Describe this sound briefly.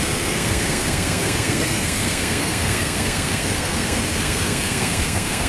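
Large waterfall in heavy rainy-season flow, its falling water making a steady, even rush close by.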